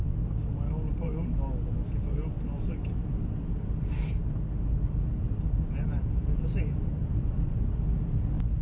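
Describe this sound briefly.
Car interior while driving: steady low road and engine rumble heard from inside the cabin, with a few brief, sharper higher-pitched noises scattered through it.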